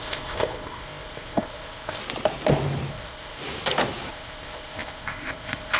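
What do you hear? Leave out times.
Handling noise: scattered light clicks, taps and knocks.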